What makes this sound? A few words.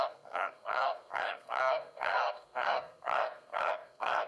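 tree frog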